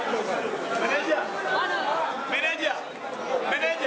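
Crowd chatter in a large hall: many voices talking at once and overlapping.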